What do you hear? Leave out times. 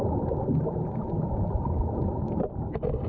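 Muffled underwater sound: a steady, dense rumble and bubbling of air streaming from a hose-fed sea-walker diving helmet, with faint ticks.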